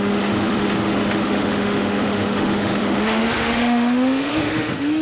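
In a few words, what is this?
car engine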